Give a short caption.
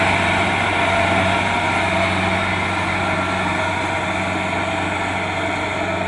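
Kubota DC-70 Plus combine harvester's diesel engine running at a low hum.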